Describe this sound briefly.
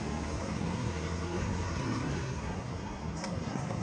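Go-kart engine running at speed, heard from on board, its pitch drifting up and down slightly through the bends.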